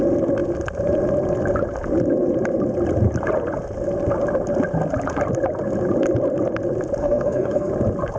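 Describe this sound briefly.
Underwater sound picked up by a camera below the surface: a steady droning hum with a fluctuating rumble beneath it and scattered faint clicks.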